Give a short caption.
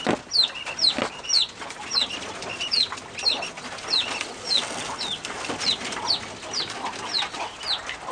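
Caged quail chirping.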